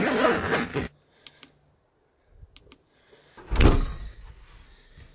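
Rustling as gear and fabric are handled for about a second, a few small clicks, then a single heavy thump about three and a half seconds in that dies away, followed by a last click near the end.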